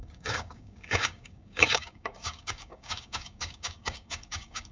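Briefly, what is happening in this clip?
Chef's knife chopping an onion on a cutting board.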